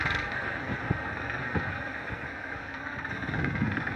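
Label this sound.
tractor engine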